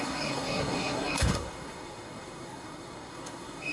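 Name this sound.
sliding door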